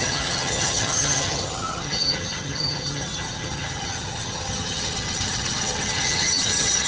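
Heavy diesel machinery running: a Volvo motor grader and a dump truck give a steady low engine rumble under a noisy hiss, with scattered thin high squeaks.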